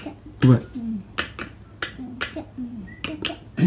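Wooden xylophone bars struck with thin mallets: a quick, uneven run of light taps, about three or four a second, as a child plays a tune. A soft child's voice comes in once or twice between the strikes.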